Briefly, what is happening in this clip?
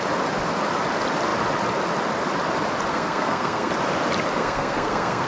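Shallow river running steadily over a cobble bed, a constant rush of moving water.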